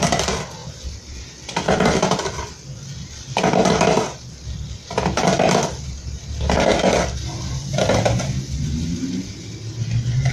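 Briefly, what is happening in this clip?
Kitchen knife cutting nopal cactus pulp into small squares.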